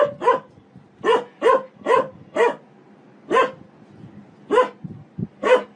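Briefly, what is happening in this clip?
Dog barking at a washing machine's turning drum.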